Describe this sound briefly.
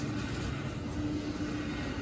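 Double-stack intermodal freight train's well cars rolling past at speed: a steady, loud rumble with wheel clatter on the rails.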